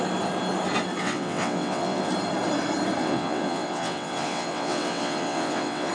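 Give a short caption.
Works train of track machines and hopper wagons rolling past at close range.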